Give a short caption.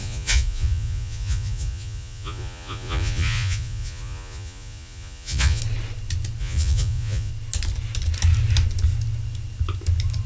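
Computer keyboard typing: scattered, faint keystrokes and clicks over a low steady hum.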